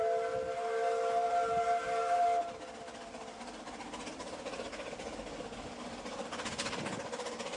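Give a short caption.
Narrow-gauge train carriages rolling past close by, wheels clicking and rattling over the rail joints.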